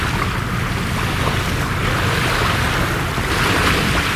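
Steady wind and small waves washing, swelling and easing slowly, over a low rumble.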